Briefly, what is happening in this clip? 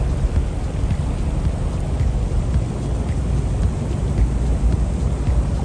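Garden fountain jets splashing steadily into a stone water channel: a continuous rush of falling water.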